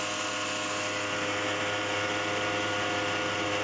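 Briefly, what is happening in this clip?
Snowmobile engine running at a steady, even pitch.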